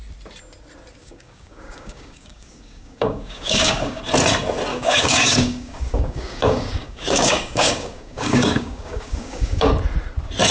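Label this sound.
hand plane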